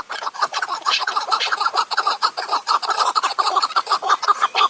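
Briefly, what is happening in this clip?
Chukar partridges calling.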